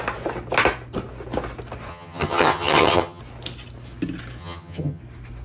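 Cardboard box and plastic packaging being handled while a plastic display base is pulled out: a few rustling, clattering bursts, the loudest cluster about halfway through, then smaller knocks.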